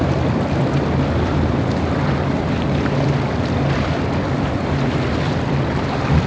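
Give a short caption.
Outboard engines of a center-console sport-fishing boat running at speed, a steady low drone, mixed with the rushing wash of its wake and the waves.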